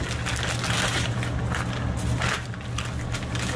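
Plastic freezer bag crinkling and crackling as it is handled, in irregular rustles and clicks, over a steady low hum.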